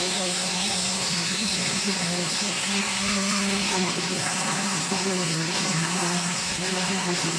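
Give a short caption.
Random orbital sander running steadily on a bare pine board, a constant motor whine with a hiss of abrasive.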